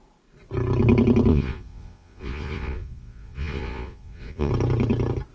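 A lion at bay growling and roaring at hunters in five deep calls with short gaps between, each up to about a second long; the first two and the last are loudest.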